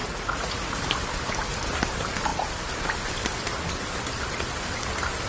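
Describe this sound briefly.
Steady rain falling on glazed earthenware onggi crocks and their lids: an even hiss of rainfall with many small, separate drop ticks on the pottery.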